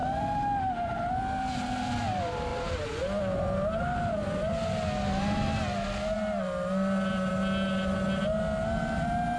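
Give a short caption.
Racing quadcopter's four brushless motors (Turnigy 2205 2300 KV) spinning 5-inch three-blade propellers, heard from the onboard camera: a steady buzzing whine whose pitch rises and falls irregularly as the throttle changes, over a low rushing noise.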